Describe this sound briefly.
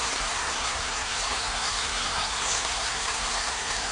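Steady heavy rain, an even hiss of falling water.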